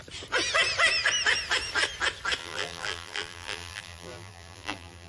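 A person laughing in a run of short high-pitched bursts that slow down and fade out over about three seconds, followed by a single click.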